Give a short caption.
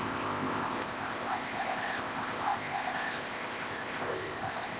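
Steady road traffic noise from passing cars and motorbikes.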